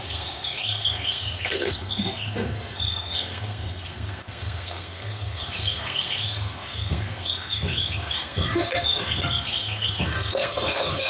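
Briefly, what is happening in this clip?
A metal spatula stirs onions and chilli powder in an iron wok.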